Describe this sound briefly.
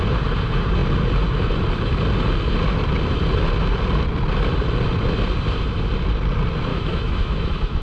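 Turbocharged side-by-side UTV driving on a dirt road: engine running under way with heavy wind and road noise.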